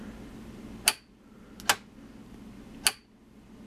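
A homemade contactor's 12-volt solenoid being switched on and off, its plunger snapping the electrode carriage across: three sharp clacks about a second apart, and a fourth right at the end.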